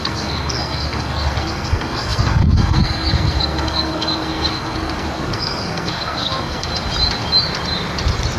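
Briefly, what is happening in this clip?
Small songbirds chirping and singing, with many short high calls and trills.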